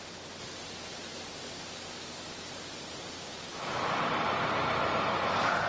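Steady even hiss of shop ambience inside a locomotive engine house. About three and a half seconds in, a louder steady engine running sound takes over.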